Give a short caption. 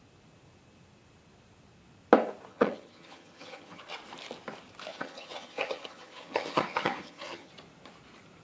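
Cardboard phone box being handled: a faint click.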